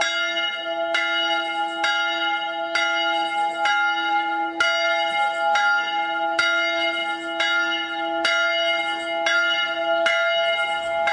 One bell is ringing by itself.
bells, cathedral, church, dong, ringing